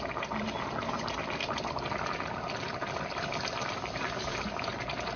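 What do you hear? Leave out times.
Turkey-neck gravy with butter beans simmering in a pot on the stove: a steady bubbling with many small pops.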